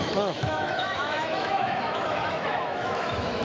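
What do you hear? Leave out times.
Basketball game ambience in a large gym: a ball bouncing on the hardwood court among the chatter and calls of players and spectators, all echoing in the hall.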